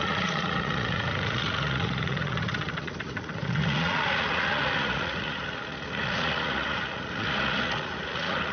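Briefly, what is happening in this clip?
Car engine running as the car drives slowly over rough ground.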